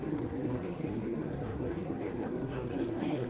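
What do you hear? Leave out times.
Steady drone inside a jet airliner's cabin in flight: engine and airflow noise, with faint voices in the background.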